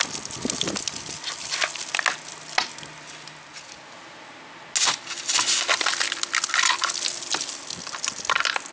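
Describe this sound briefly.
Steel dagger stabbing and slashing through a full plastic drink bottle: a long run of sharp cracks and crunching as the plastic crumples and tears, with juice spraying.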